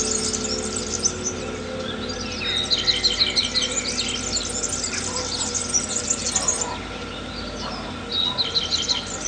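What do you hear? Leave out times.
Small songbirds chirping and singing in short high phrases and quick trills, on and off throughout. Beneath them.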